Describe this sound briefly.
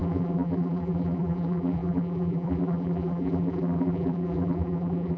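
Steady cabin noise of a jet airliner in flight: the even rumble of engines and rushing air heard from inside the cabin, deepest and loudest in the low range.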